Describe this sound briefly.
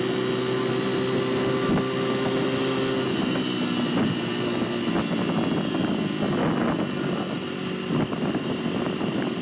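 Dirt bike engine running under way, heard from on the bike.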